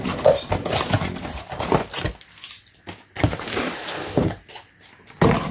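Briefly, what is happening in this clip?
Cardboard shipping box being opened and rummaged by hand: irregular crinkling and scraping of the flaps.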